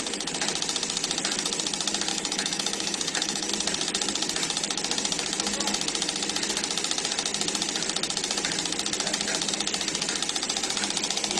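Pathé Pathex Model C 9.5mm film projector running under its electric motor: the claw and shutter mechanism make a fast, steady mechanical clatter.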